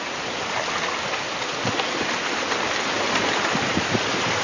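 Shallow pond water sloshing and splashing around the legs of people wading through it, a few soft sloshes over a steady watery hiss.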